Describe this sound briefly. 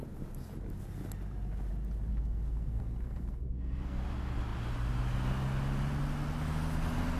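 Car engine accelerating.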